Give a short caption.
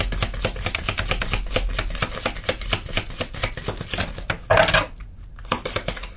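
A deck of Kipper fortune-telling cards being shuffled by hand: a steady run of quick papery clicks and riffles, broken by short pauses and a few louder snaps.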